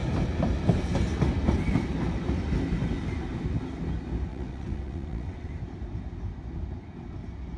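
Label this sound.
freight train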